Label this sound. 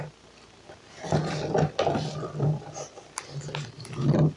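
hamster ball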